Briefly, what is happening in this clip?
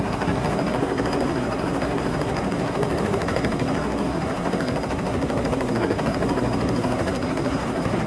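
A diesel vehicle engine droning steadily at a constant speed, with a thin steady high whine above it.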